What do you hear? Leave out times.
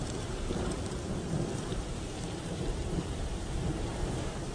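Heavy rainstorm with strong wind.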